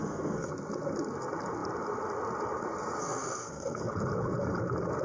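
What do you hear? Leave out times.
Scuba diver's breathing as picked up by an underwater camera.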